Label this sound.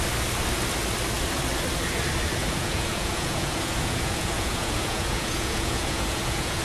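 water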